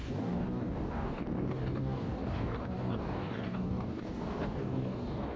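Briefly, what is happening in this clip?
Sea-Doo Spark Trixx personal watercraft under way, its three-cylinder Rotax 900 ACE engine note stepping up and down with the throttle. Heavy wind buffets the microphone over water spray and chop against the hull.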